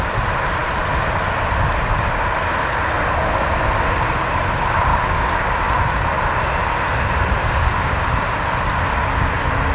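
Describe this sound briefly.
Open-air field ambience.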